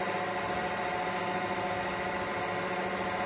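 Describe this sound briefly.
CNC lathe spindle and cutting tool turning a white plastic workpiece.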